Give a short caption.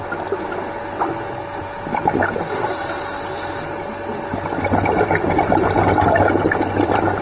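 Scuba diver breathing through a regulator underwater: a short hiss on each inhale.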